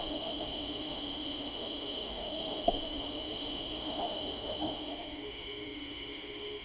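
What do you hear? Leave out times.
Amazon rainforest chorus of insects and frogs: several steady, high-pitched insect drones with pulsing calls over low, steady frog calls, with a few sharp clicks.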